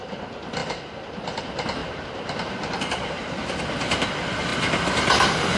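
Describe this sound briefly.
Sunrise Seto sleeper train, a JR 285 series electric multiple unit, passing through at speed.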